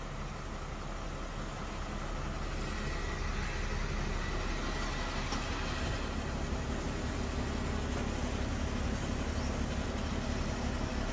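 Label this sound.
dump truck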